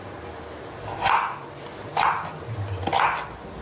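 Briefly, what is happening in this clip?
Kitchen knife slicing through peeled raw potato and knocking on a wooden cutting board: a few light, scattered cuts.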